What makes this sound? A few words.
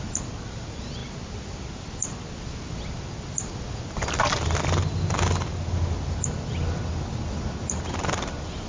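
bird bathing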